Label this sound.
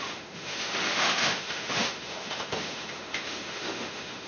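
bubble wrap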